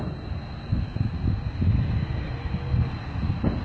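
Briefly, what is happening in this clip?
Fireworks display bursting far off.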